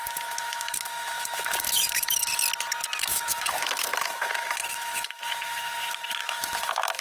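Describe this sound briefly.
Notched steel trowel scraping and combing flooring adhesive across an OSB subfloor, with squeaky scrapes and clicks.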